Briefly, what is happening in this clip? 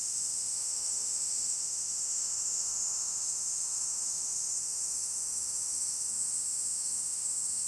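Cicadas calling in a steady, high-pitched chorus from the summer trees.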